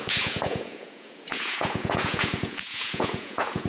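Close-range automatic gunfire: a rapid string of shots for about the first second, a short lull, then scattered single shots and short bursts.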